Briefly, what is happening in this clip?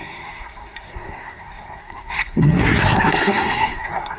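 Underwater sound of a scuba diver breathing through a regulator.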